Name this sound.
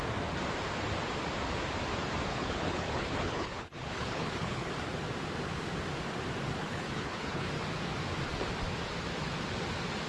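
waterfall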